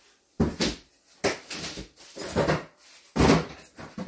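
A string of about five knocks and bangs from household handling, the loudest about three and a half seconds in.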